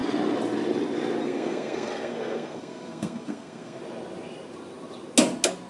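Two sharp clunks a fraction of a second apart, a little after five seconds in, from the 1995 Nissan Quest minivan being opened up to get at the engine. Before them there is faint background noise and a small click.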